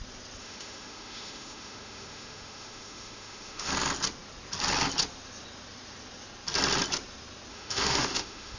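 Industrial bar-tack sewing machine running in four short bursts of rapid stitching, each about half a second long, as it tacks a tag onto trousers. A steady low machine hum runs underneath.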